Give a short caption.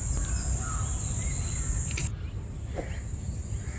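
Outdoor rural ambience: a steady high-pitched insect drone over a low rumble, with occasional bird calls and a few light clicks of a spoon against plates.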